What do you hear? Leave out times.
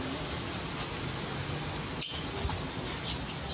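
Steady outdoor background noise, a hiss like wind or rustling.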